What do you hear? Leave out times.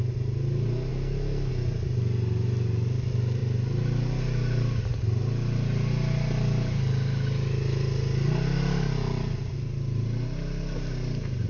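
Polaris RZR side-by-side's engine running under load while crawling over rocks.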